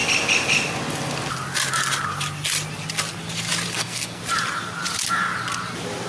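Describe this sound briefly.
Birds calling repeatedly.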